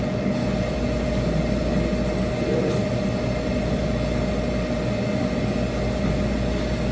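Steady mechanical hum of the room's machinery, with a faint constant whine running through it.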